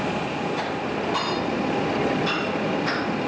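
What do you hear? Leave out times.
Bell-bronze melting furnace and its air blower running: a steady rushing noise with a faint steady whine.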